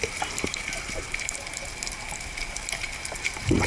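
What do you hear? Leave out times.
Scuba diver breathing through a regulator underwater, heard over several breaths. Each inhale is a short hiss, and each exhale is a long rush of bubbling, gurgling exhaust bubbles.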